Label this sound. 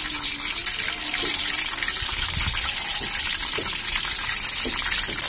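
frying food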